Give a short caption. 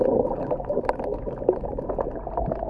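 Underwater coral-reef ambience heard through a submerged camera: a steady water noise scattered with many short clicks and crackles.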